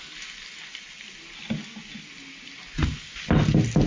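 Floured bream and red mullet fillets frying in shallow oil in a small non-stick pan, a faint steady sizzle. About three seconds in come a few loud knocks and thumps.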